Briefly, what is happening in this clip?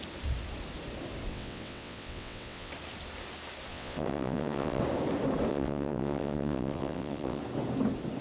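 Crinkly plastic snack sachets being handled and squeezed close to the microphone.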